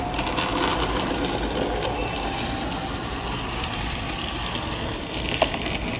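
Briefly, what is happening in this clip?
Small HOe narrow-gauge model locomotive running on its track.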